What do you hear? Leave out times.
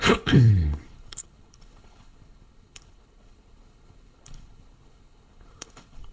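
Computer keyboard keys and mouse buttons clicking at scattered intervals.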